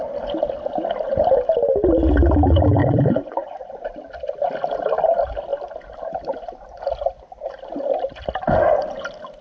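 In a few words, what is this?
water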